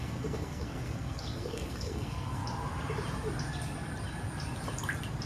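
Short, scattered bird calls with light water dripping and splashing, over a steady low hum.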